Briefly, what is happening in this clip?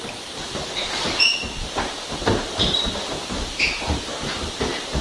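Sparring with boxing gloves: irregular dull thuds of punches landing on gloves, headgear and bodies, with short high squeaks of shoes on the floor over a steady hiss.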